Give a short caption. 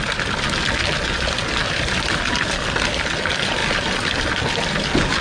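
A steady stream of water pouring and splashing into a water-filled plastic tub, with many short splashes as a black bear moves about in the water.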